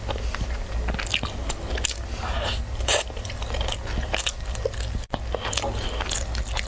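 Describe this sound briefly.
Close-miked eating: chewing of sticky purple rice, with irregular sharp clicks of a metal spoon scraping and tapping inside a small tin can, over a steady low hum.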